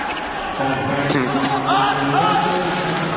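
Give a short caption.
A man's broadcast commentary over a steady background of arena crowd noise.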